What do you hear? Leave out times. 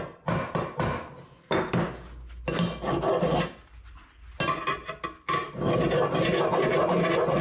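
Hand file rasping back and forth across a sheet-steel cover, flushing down high spots on the welded repair. The strokes come fast and steady.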